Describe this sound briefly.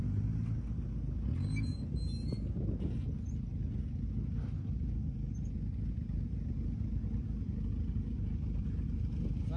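Desert buggy engine running under way over sand, with wind and tyre noise.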